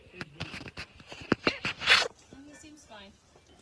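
Handling noise from a phone held close and moving: sharp clicks and knocks on the microphone, with a louder rustling scrape about two seconds in.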